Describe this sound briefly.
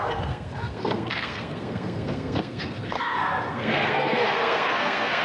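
Tennis racquets striking the ball in a rally.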